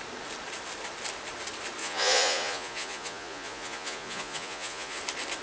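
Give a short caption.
A fine-tooth comb scraping along a dry, flaky scalp, lifting crunchy flakes: faint crackling ticks.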